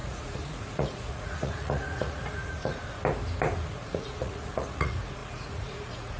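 Wooden spoon stirring flour in a glass mixing bowl, knocking and clinking against the glass about a dozen times at an uneven pace, stopping about two thirds of the way in.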